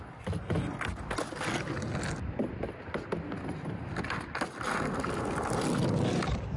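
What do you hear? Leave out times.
Skateboard wheels rolling over concrete and up the ramps, broken several times by sharp clacks of the board popping and landing.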